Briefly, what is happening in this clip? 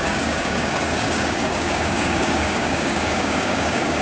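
Yanmar YH850 combine harvester running steadily, its diesel engine and threshing machinery going together.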